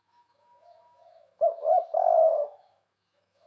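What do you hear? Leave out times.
Spotted dove (tekukur) cooing.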